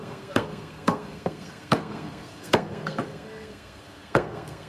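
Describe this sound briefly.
A butcher's cleaver chopping beef on a wooden chopping block.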